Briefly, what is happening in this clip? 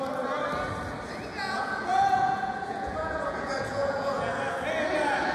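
Voices shouting in a large, echoing gym.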